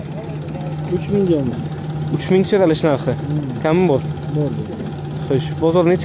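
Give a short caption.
A Daewoo Matiz's small petrol engine idling steadily with the bonnet open, a constant low hum under people talking.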